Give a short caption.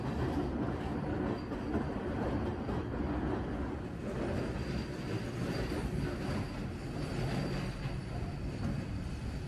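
Perley Thomas streetcar running on the St. Charles line rails: a quieter stretch with a steady low hum.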